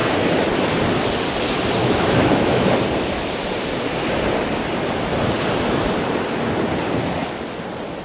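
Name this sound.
ocean waves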